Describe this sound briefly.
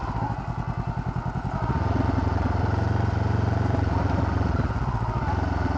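A 2013 Honda CB500X's parallel-twin engine through a Staintune exhaust, ridden on a rough dirt road.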